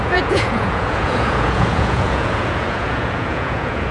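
Steady hum of road traffic on a city street, with a few brief clicks and a short vocal sound in the first second.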